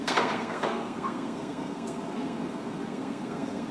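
Plastic chemical cylinders being shifted in a water-filled darkroom tray: two short scraping knocks about half a second apart near the start, then a steady background hiss.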